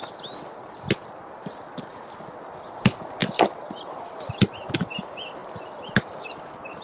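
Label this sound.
football kick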